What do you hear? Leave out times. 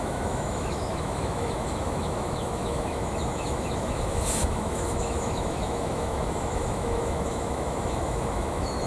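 Outdoor ambience: steady background noise with faint, short, high bird chirps here and there and a faint steady hum.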